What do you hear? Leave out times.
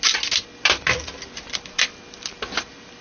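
Irregular clicks, taps and clatter of hard parts being handled in and around an opened steel desktop PC case, a dozen or more sharp knocks spread unevenly.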